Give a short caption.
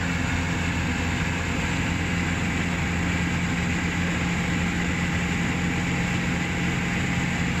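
ULPower UL350iSA four-cylinder aircraft engine and propeller droning steadily in cruise at about 2,600 rpm, heard inside the TAF3 Flamingo's cockpit over a steady hiss of airflow.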